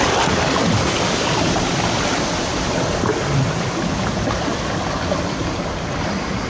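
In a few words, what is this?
ocean waves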